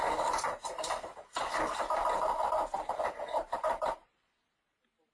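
Clattering and scraping of the show's toy shapes being moved on the stage's ramp, in two runs of about two seconds each, stopping suddenly a little before the end.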